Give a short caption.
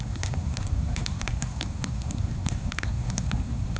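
Wood campfire crackling: irregular sharp pops and snaps from burning logs over a low, steady rush of flame.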